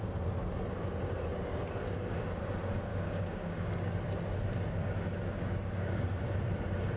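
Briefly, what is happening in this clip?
Steady road and engine rumble heard from inside a moving car, deepest in the low end with a faint steady hum above.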